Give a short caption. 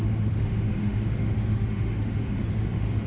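Steady low rumble inside a Boeing 777-300ER cabin on the ground.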